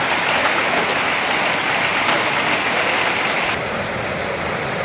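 Steady rain hiss that stops abruptly a little over three and a half seconds in, replaced by a duller steady noise.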